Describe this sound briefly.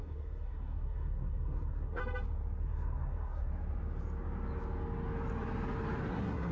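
A vehicle engine idling with a steady low rumble.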